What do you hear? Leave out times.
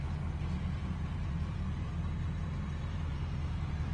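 A 2017 Ford F-250 pickup's engine idling steadily, with a low, even hum. A few short sharp knocks cut in.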